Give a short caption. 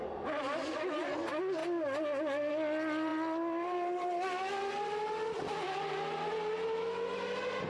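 The Renault Espace F1's Renault RS5 Formula 1 V10 engine at full acceleration, its pitch climbing through the revs and falling back at each upshift, again and again.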